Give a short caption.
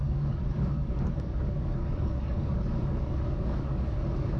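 Loud, steady wind rush on the microphone of a camera mounted on a road bike riding at speed in a race pack, with a constant low rumble underneath.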